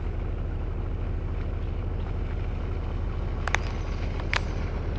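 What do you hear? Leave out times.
A tour boat's engine droning steadily, heard from on board, a low, even hum with no change in speed.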